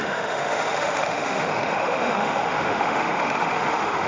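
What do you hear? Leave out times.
Model diesel locomotive running slowly on an OO gauge layout, with a steady diesel engine sound of the kind a DCC sound decoder plays, over the general noise of an exhibition hall.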